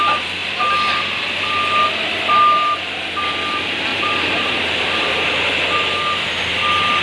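Komatsu excavator's travel alarm beeping steadily, about one beep every 0.8 seconds, over its running diesel engine as it works in deep mud, with a single sharp click near the end.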